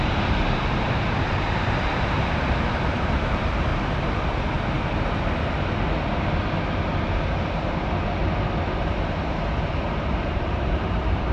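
Airbus A330-243's Rolls-Royce Trent 700 jet engines running at taxi power as the airliner turns onto the runway: a steady jet rush that fades slightly as it moves away.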